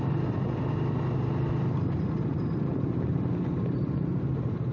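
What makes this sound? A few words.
motorcycle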